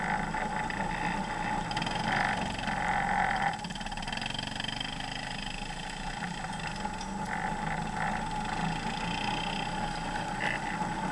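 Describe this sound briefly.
Off-road vehicle engine running steadily under way, with a constant whine.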